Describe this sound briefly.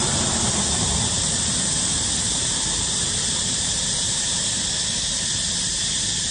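Steady high-pitched drone of insects, with motorbike engines passing on a road.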